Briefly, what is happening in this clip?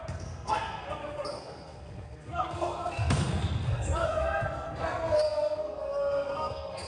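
Volleyball rally in a gym: the ball is served and repeatedly struck by hands and forearms, each hit a short slap, over players and spectators shouting and calling throughout.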